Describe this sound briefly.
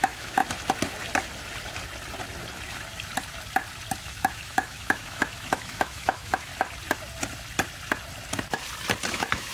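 Knife strokes scraping and tapping along large catfish on a bamboo-slat table, as slime is scraped off the skin.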